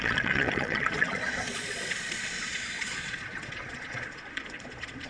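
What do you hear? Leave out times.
Scuba regulator breathing underwater.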